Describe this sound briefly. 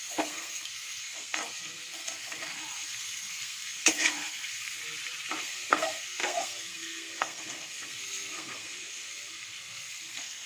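Radish slices sizzling in oil in a frying pan while a slotted spatula stirs and turns them, with irregular clicks and knocks of the spatula against the pan.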